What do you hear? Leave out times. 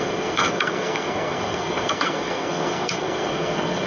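A few light plastic clicks and taps as a wiring-harness connector is handled.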